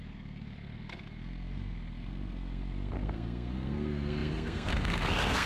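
Motorcycle engine running steadily, then rising in pitch as the bike accelerates. About four and a half seconds in it turns into loud scraping and clattering as the bike goes down and slides along the asphalt after its tire slips.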